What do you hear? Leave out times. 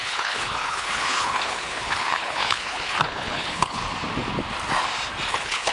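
Ice skate blades scraping and carving the ice during hockey play, picked up close from a player-worn camera, with frequent sharp clacks of sticks and puck.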